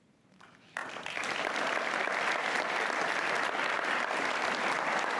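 Audience applause breaks out about half a second in and keeps up steadily: many hands clapping at once.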